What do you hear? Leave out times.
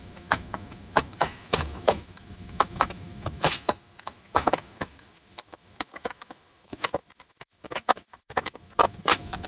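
Plastic snap clips of an HP 15-bs laptop's bottom case clicking loose as a prying tool works along the seam: two irregular runs of sharp, faint clicks.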